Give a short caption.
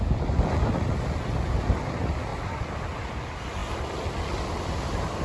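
Ocean surf washing onto a sandy beach, with wind buffeting the microphone in a heavy low rumble.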